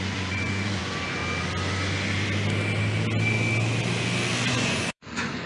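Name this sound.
truck engine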